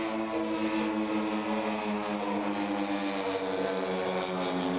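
A radio-controlled scale model of an FMA IA 58 Pucará flies overhead. Its twin propellers make a steady two-toned drone whose pitch sinks slowly.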